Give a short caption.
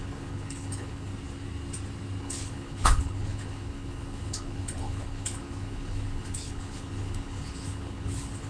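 Epson L120 inkjet printer running its head-cleaning cycle.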